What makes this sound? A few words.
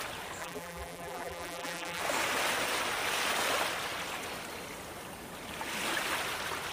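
ocean waves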